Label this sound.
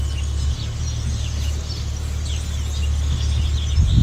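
tuning fork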